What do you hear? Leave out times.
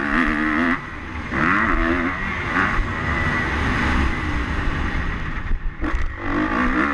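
Kawasaki KX250 motocross bike engine revving up and down repeatedly as it is ridden hard around the track, with brief drops in throttle, over wind rushing on an onboard microphone.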